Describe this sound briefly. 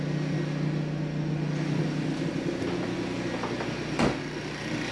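Hyundai Veloster N 2.0 T-GDI turbocharged four-cylinder engine with an open intake, idling steadily.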